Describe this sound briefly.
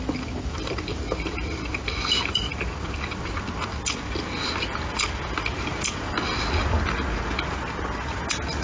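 Close-miked eating: biting and chewing, with scattered sharp mouth clicks and crackles.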